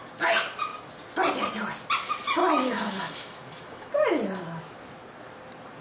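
A small dog whining in a run of short calls, several of them sliding down in pitch.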